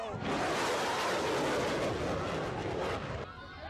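Fighter jet passing low at transonic speed, trailing a vapor cone: a falling whine gives way about half a second in to a loud, rough roar that lasts about three seconds. Near the end the roar cuts off and a quieter, steady jet engine whine follows.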